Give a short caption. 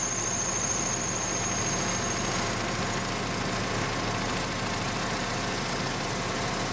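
Seed and fertilizer tender truck running steadily while its belt-conveyor arm is swung into position.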